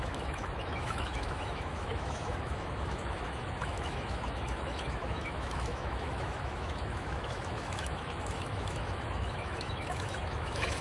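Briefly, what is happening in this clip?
Shallow river current flowing steadily, an even rush of water with a low rumble underneath and a few faint clicks.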